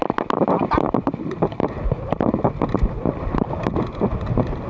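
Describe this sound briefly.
Mountain bike ridden fast down a dirt singletrack, heard from a chest-mounted camera: tyres rolling over dirt and dry leaves, the bike rattling with many sharp knocks over bumps, and wind buffeting the microphone.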